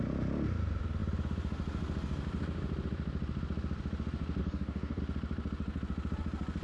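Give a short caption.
KTM RC 390's single-cylinder engine running under way. Its note rises and falls with the throttle and changes abruptly several times, as the gears are shifted.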